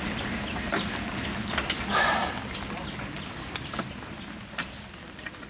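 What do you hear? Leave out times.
Scattered light clicks and taps as a wet cast net and its chain of sinker weights are handled against a boat's bamboo slats.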